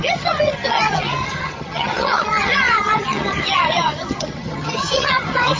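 Young children's voices chattering and calling out as they play.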